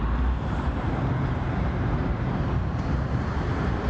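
Steady city street traffic noise: a continuous wash of passing cars, picked up by a phone's built-in microphones.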